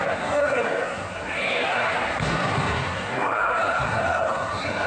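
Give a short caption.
Volleyball being hit hard in a spiking drill.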